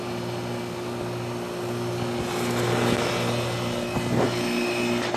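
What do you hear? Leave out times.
Goodman central air-conditioner condenser running: a steady electrical hum from the compressor under the rushing of the outdoor fan.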